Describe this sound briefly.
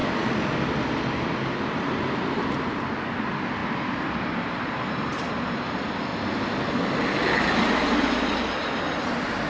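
Town street traffic: a steady hum of cars on the road.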